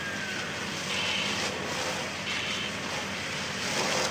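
Steady rushing noise of a fire hose dousing a burning van, with an engine hum underneath.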